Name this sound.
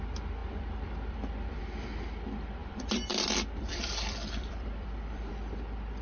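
lock picks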